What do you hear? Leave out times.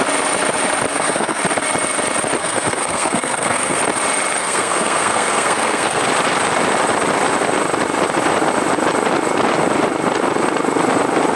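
A helicopter's steady noise heard from on board: an even, loud rush with a thin, high whine running above it.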